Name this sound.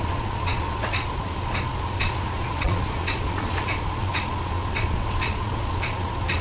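ticking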